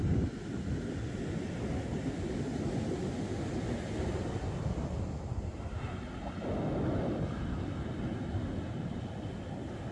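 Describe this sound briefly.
Sea waves breaking and washing up a sandy beach, a continuous rushing of surf that swells and eases with each set of waves.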